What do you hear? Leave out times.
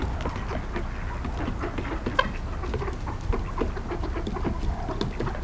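A mixed flock of wild turkeys and mallard ducks feeding close by: soft clucks and short calls over a steady patter of small taps and rustles as they peck and walk through the grass.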